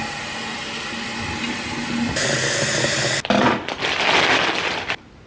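Water running from a kitchen tap into a glass vase for about three seconds, brightening about one and a half seconds in as the vase fills. It is followed by a louder, uneven rush of noise lasting under two seconds.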